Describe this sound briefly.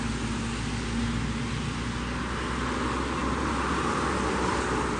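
City street traffic: cars passing on a wet road.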